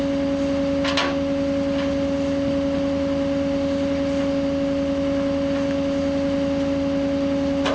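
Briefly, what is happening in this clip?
A flatbed tow truck running its bed hydraulics with a steady hum.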